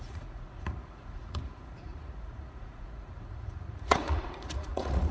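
Sharp crack of a racket striking a tennis ball about four seconds in, echoing in the indoor hall, followed by a few lighter knocks of ball and feet on the court.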